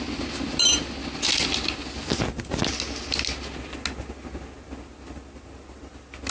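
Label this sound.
tableware handling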